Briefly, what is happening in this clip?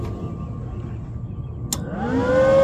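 Arccaptain MIG200 inverter welder powering up.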